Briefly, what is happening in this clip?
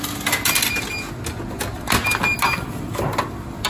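Drink vending machine dispensing a plastic bottle.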